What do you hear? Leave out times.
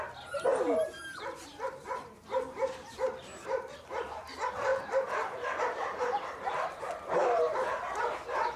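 Puppies yapping and whining.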